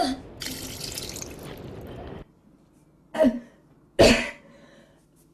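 A person coughing hard, with three short coughs: one just after the start, then two close together a few seconds later, the last the loudest. Under the first cough a rushing hiss runs for about two seconds and stops abruptly.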